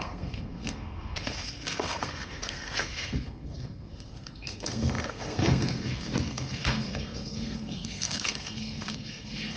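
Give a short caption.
Paper rustling and crinkling as a rolled paper sword and its green paper handle are handled, fitted together and pressed down, with scattered small taps and clicks against the tabletop.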